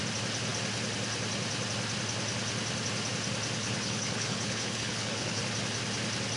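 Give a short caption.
Truck engine idling steadily, its low hum even and unchanging throughout.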